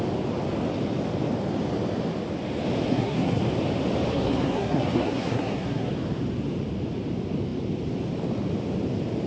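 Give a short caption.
Atlantic surf breaking and washing up on a sandy beach: a steady rush of water that swells louder a few times as waves break.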